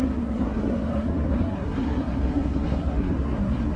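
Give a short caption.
Diesel railcar engine running steadily, its low hum slowly drifting in pitch.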